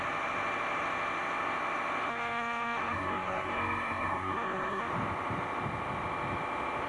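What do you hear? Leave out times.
Fire appliance engine running steadily to drive its turntable ladder.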